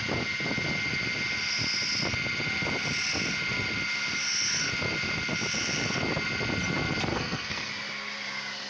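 Belt-driven wood lathe running with a steady motor whine while sandpaper is pressed against the spinning wooden spindle, adding a rough, scratchy hiss. Near the end the scratching stops and the whine slides down in pitch as the lathe slows.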